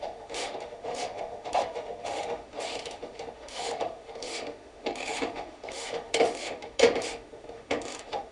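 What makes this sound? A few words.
screwdriver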